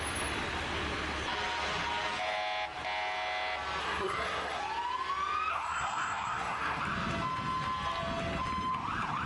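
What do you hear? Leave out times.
Emergency sirens of fire trucks and an ambulance passing: wails that rise and fall, with short rapid warbles between them.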